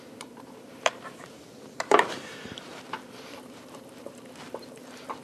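Scattered light clicks and knocks of a spoon on a small serving dish and a stainless steel pot as pea pesto is spooned into risotto and stirred in with a wooden spoon. The loudest knock comes about two seconds in, over a low steady hum.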